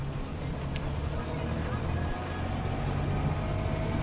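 Steady low drone of a moving vehicle's engine and road noise, with a faint whine that climbs slowly in pitch in the second half.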